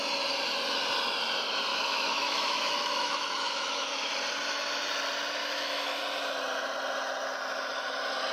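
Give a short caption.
Electric gear motors of a radio-controlled model dump truck whining as it drives, their pitch rising and falling with speed, over a steady low hum.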